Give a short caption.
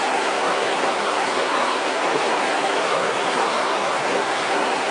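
A small waterfall: river water pouring over a low rock ledge and churning in white water below, a loud, steady rush.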